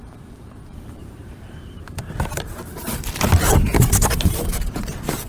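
Cardboard shipping box being handled and opened, with irregular scraping, crackling and rustling of cardboard and packing material starting about one and a half seconds in.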